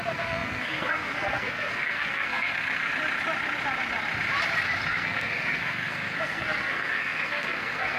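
Diesel engine of an Escorts backhoe loader running under the overlapping talk and calls of a crowd.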